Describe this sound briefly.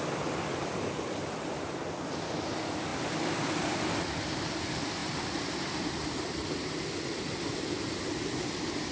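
Fast-flowing stream water rushing and churning in a steady, even rush.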